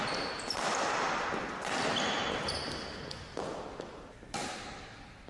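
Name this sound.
badminton racket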